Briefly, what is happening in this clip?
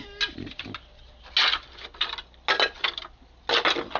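Corrugated asbestos-cement slate roofing sheets grating and scraping against each other and the ground as they are grabbed and dragged, in a run of rough scrapes of uneven length.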